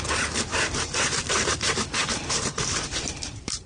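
Scissors cutting along the edge of a padded kraft mailer: a run of rasping snips, several a second, that thins out to a few sharp clicks near the end.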